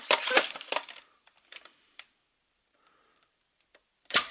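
Buzzbee AirMax 10 air-pressure dart blaster being pumped with quick, even strokes through the first second, then a sharp pop of released compressed air as it fires a dart near the end.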